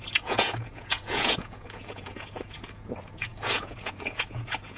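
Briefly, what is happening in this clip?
Close-up eating sounds: a man slurping boiled dumplings and broth and biting and chewing braised pork belly, wet sucking and smacking noises that come in quick, irregular bursts over a low steady hum.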